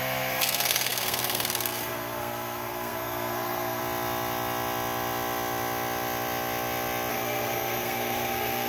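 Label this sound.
impact wrench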